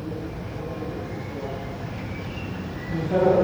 recording of the courtyard during daytime, before b. viola`s "reflections" exhibition opening may 11th 2012. 2 x neumann km 184 + sounddevice 722 @ villa panza, varese.